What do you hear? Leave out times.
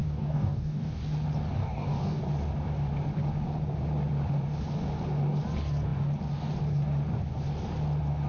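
A 200 hp outboard motor running steadily as a fishing boat travels at speed across choppy water, with water rushing along the hull and wind on the microphone.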